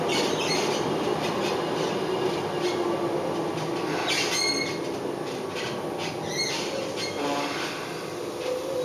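Tokyu 8590 series electric train heard from inside a passenger car: steady wheel and running rumble in the tunnel, with brief high squeals about four and six seconds in. The running noise grows quieter toward the end as the train slows for the station.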